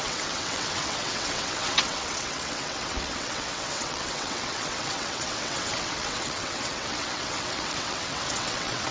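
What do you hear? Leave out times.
Steady hiss of heavy rain blended with a lumpia frying in oil on a flat steel griddle, with a few sharp metal clicks from tongs against the griddle.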